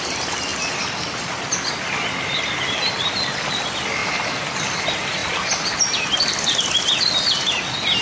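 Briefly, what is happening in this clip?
Mixed chorus of small wild birds chirping and trilling over outdoor background noise, with a lower sliding call early in the chorus.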